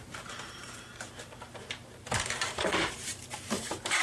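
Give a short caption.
Papers shuffling and a paper trimmer being set down and pushed into place on a desk: a few short clacks and rustles.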